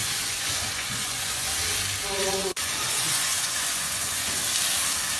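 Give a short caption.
Chicken pieces and sautéed onions sizzling steadily in a nonstick pan over a high gas flame, with a spoon stirring and scraping through them as the chicken is browned.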